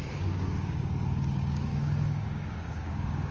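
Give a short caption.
Street traffic, with a motor vehicle's engine running close by as a steady low hum.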